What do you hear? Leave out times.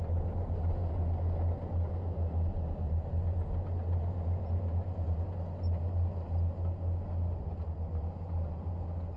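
Heavy diesel earthmoving machinery working: a steady deep engine rumble with a rougher noisy layer above it, unbroken throughout.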